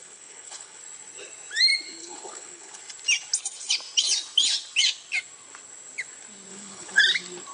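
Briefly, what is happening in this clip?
Newborn baby monkey crying.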